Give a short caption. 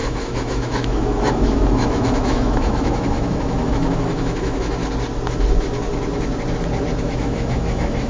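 Pencil scratching on paper in many short strokes, with a steady low hum underneath.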